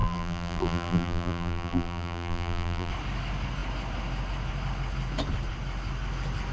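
Ford pickup truck's engine idling steadily, heard from inside the cab, with a few light knocks about one, two and five and a half seconds in.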